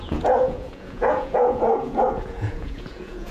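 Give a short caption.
Dog barking repeatedly: a quick run of barks.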